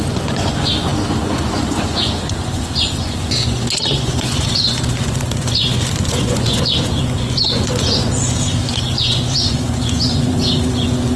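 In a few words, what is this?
bird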